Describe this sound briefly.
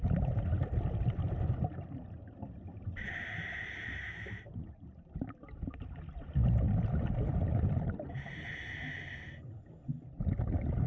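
Scuba diver breathing through a regulator underwater: a hiss on each inhale alternating with the low bubbling of exhaled air, about three breaths.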